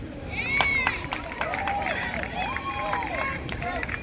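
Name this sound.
crowd cheering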